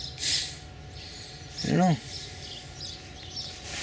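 A man's voice says a short phrase about two seconds in, over a steady low outdoor background. A brief high hiss comes about half a second in.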